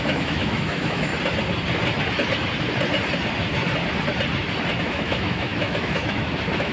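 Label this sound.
freight train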